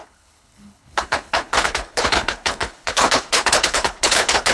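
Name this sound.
firecrackers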